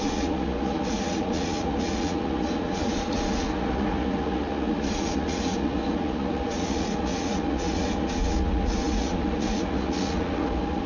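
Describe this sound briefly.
Aerosol rattle can of AK Interactive grey primer spraying in many short bursts of hiss, some in quick succession, over a steady hum.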